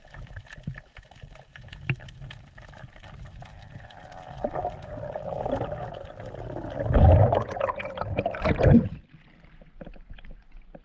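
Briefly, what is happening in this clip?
Water sounds heard through an underwater camera housing during a freedive: irregular bubbling and rushing water movement.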